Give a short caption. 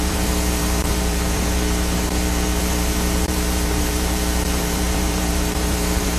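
Steady electrical mains hum with a layer of hiss, unchanging throughout: the recording's own background noise on a blank stretch before the footage begins.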